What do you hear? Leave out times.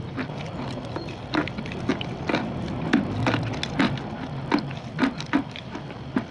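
Close-miked crunching.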